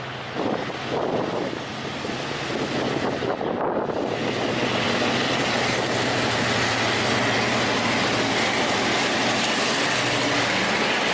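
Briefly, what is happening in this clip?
Two EMD diesel-electric locomotives, a G12 leading a G22-CU, approach and pass with a low steady engine drone, growing louder as they near.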